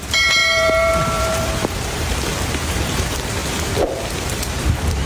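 A single bell-like chime strikes about a third of a second in and rings for about a second and a half as it fades. Underneath is a steady hiss of outdoor noise with a low rumble.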